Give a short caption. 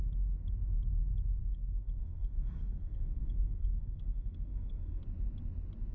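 Car cabin noise while driving: a steady low rumble of engine and road.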